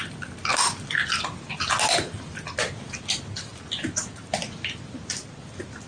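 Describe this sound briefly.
A wire fox terrier eating.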